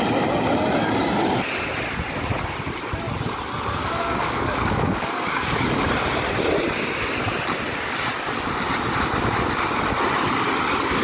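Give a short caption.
Small waves breaking and surf washing up onto a sandy beach, with wind rumbling on the microphone.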